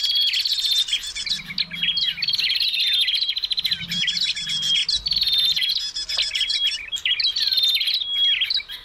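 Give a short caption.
Bird-lure recording of a loud, busy chorus.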